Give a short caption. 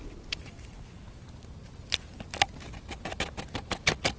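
Tearing and crinkling of a sachet being opened by hand, with plastic clicks from handling a hand pump sprayer bottle.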